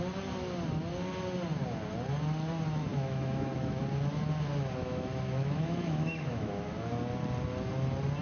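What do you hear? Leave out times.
Chainsaw cutting into a palm trunk.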